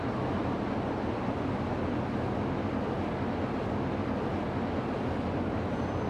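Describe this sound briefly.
Steady river ambience: the low engine hum of passenger boats under an even wash of water and wind noise.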